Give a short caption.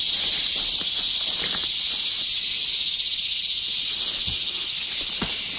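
Dense, steady chorus of forest insects chirring and buzzing.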